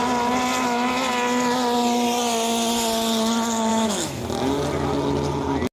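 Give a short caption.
Racing long-tail boat engines running at high revs as boats pass at speed. The engine pitch holds steady.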